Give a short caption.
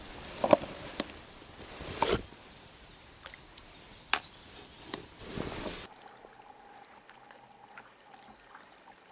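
Hands working close to the microphone while pressing a dough pellet onto a small fishing hook, heard as scattered short rustles and clicks over a steady outdoor background.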